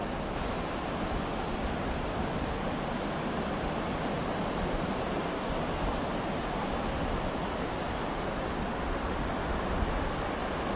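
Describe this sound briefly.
Ocean surf breaking and washing up the beach.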